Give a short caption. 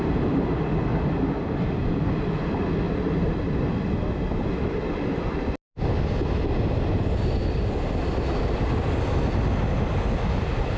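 Passenger train running, heard from its open doorway: a steady loud rumble of wheels on the track and rushing air as the coach passes through a rock tunnel.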